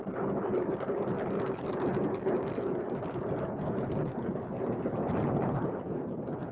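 Atlas V rocket's RD-180 engine heard from miles away during ascent: a steady, rough, crackling rumble.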